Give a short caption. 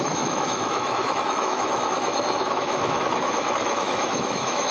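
Sikorsky S-64 Skycrane heavy-lift helicopter hovering: a steady rush of engine and rotor noise with a thin, high, even whine above it.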